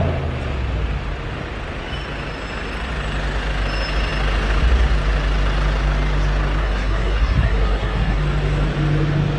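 Busy city street traffic: vehicle engines running and cars passing close by, under a steady low engine drone that gets a little louder about halfway through.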